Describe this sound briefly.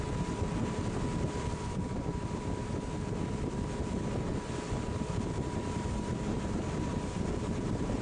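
A boat's motor running steadily under way, with a steady hum and wind rushing over the microphone.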